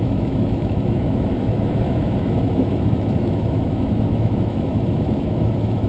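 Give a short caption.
Diesel limited-express train running, heard inside the passenger carriage: a steady low rumble.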